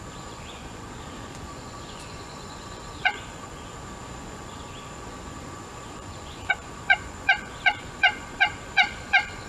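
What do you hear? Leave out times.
A hen-turkey call worked close by.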